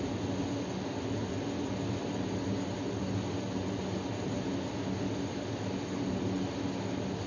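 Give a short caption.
Steady machine noise, a whooshing hum that keeps an even level throughout.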